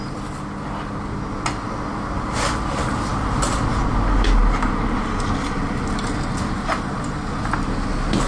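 Light handling noise on a workbench as a soldered ESC board and its wires are worked on and set down: a few sharp clicks and small knocks, about six in all, over a steady low hum.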